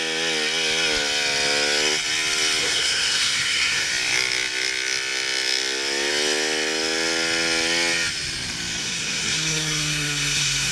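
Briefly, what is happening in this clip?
Speedway bike's 500cc single-cylinder methanol engine running hard under the rider, its pitch repeatedly climbing and dropping as the throttle is opened and eased through the laps.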